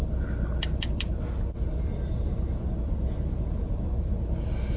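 Steady low hum of a car's interior, with three quick light clicks about a second in from a makeup brush tapped against a plastic eyeshadow compact.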